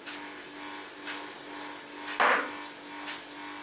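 A metal spoon clinks once, sharply, against a dish about two and a half seconds in. Faint ticks about once a second and a low steady hum run underneath.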